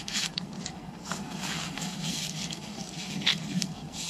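Rustling and scraping as a recurve bow and a pack's fabric and straps are handled over dry fallen leaves, with a sharper click about three and a half seconds in.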